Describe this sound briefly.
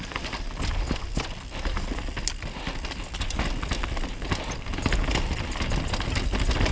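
Downhill mountain bike ridden fast down a dirt singletrack: tyres on dirt and the bike's frame and chain rattling and knocking over bumps, under a steady low rumble of wind on the microphone.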